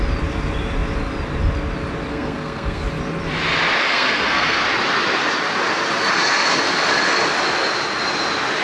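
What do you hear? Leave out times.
Jet airliner engines on a landing approach: an uneven low rumble.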